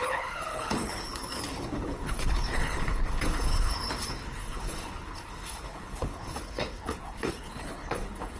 Schiltigheim, France - the schoolyard entrance
Recorded by the children of Mermoz School in Strasbourg, the door is open and a voice keep on saying : the door is open ... kind of a glitch situation.